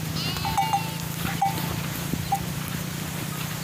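Small bells on grazing sheep clinking in a few short, scattered rings, with a faint sheep bleat just before the first ring, over a low steady hum.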